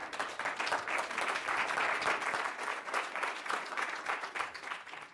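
Audience applauding, starting at once and dying down over the last second before cutting off abruptly.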